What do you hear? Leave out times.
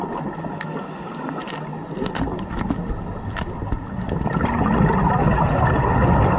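Underwater sound heard through a GoPro housing: a scuba diver's exhaled air bubbling and gurgling, rising and falling in long swells, with scattered faint clicks.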